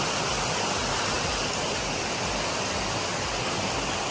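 Steady rushing of flowing water, an even noise with no breaks.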